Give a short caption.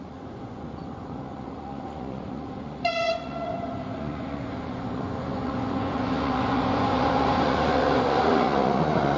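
DB Cargo class 294 diesel-hydraulic locomotive running under load as it hauls a freight train toward and past.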